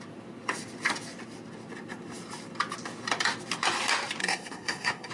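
Cardboard SSD retail box being opened by hand, the card insert and drive slid out. It gives scattered small clicks and rustles of cardboard and packaging, thickest about three and a half seconds in.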